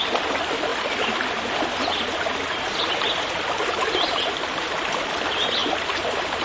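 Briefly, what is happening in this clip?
Steady rushing water noise, like a running stream, with short high ticks scattered through it.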